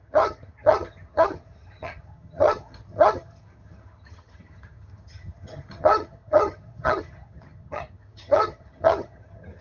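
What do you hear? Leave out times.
A dog barking in short, sharp clusters of two to five barks.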